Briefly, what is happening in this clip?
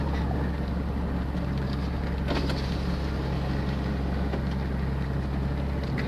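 Off-road 4x4's engine running steadily at low speed across rough grassland, heard from inside the cab as a continuous low drone. A few short knocks and rattles come through.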